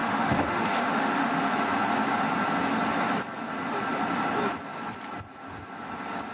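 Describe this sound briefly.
Steady hum and hiss of the space station cabin's ventilation fans and equipment, with a thin steady whine, in a closed module.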